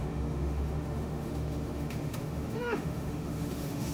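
Sliced vegetables sizzling steadily on a hot grill pan, with a few light clicks of chopsticks; about three seconds in, a cat meows once, briefly.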